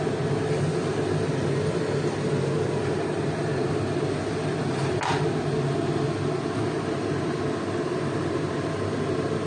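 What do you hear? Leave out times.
Whole peeled potatoes frying in hot oil in a steel kadai.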